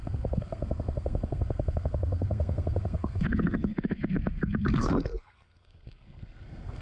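Muffled, rhythmic pulsing of churning water picked up by a microphone held underwater in a tubewell's water tank, about a dozen beats a second. It grows louder and harsher about three and a half seconds in, then cuts off sharply as the camera comes out of the water, leaving only faint outdoor sound.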